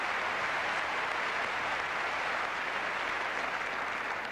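Tennis crowd applauding a cross-court winner with a steady patter of many hands clapping, beginning to die down near the end.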